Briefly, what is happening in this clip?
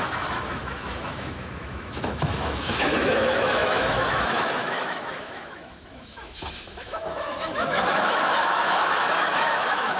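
Studio audience laughing in two long waves.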